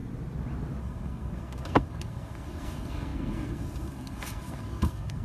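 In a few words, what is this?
background noise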